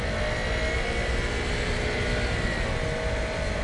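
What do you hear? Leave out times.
Vespa scooter's engine running under way over a heavy low rumble, its pitch rising and dipping.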